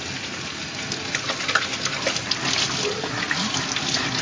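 A spoon stirring seasoned melted butter in a bowl: a liquid swishing with scattered light clinks against the bowl.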